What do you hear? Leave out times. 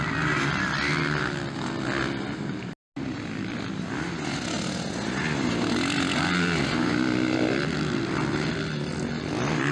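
Motocross dirt bike engines revving hard as the bikes race past on a dirt track, the engine note rising and falling through the gears.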